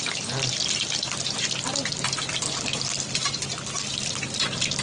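Eggs frying in a pan of hot cooking oil: steady sizzling, with many rapid crackles and pops of spattering oil.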